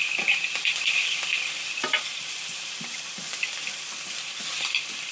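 Kale flowers sizzling in oil with ginger, garlic and a little soy sauce in a frying pan, stirred with a wooden spoon. There is a steady hiss with a scatter of light clicks and scrapes as the spoon works against the pan.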